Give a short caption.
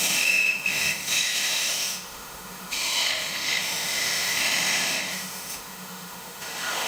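A spindle gouge cutting the face of a spinning basswood bowl blank on a Robust wood lathe: a hissing, scraping cut in several passes with short breaks between them, over the lathe's steady hum.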